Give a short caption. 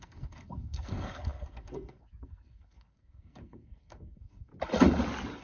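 Water splashing and sloshing against the side of a boat as a peacock bass is held in the river and released.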